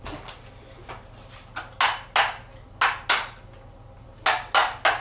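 Sharp hard-plastic knocks from a black-and-yellow toy tool being struck: a few faint taps, then two pairs of loud knocks and a quick run of three near the end, each dying away fast.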